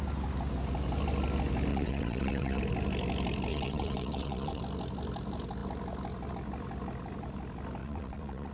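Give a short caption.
Cammed Chevy Tahoe V8 driving past.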